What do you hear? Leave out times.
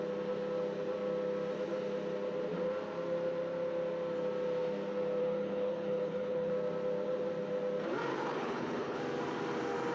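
Mercedes F1 W09's turbocharged 1.6-litre V6 hybrid engine idling steadily while the car is stationary.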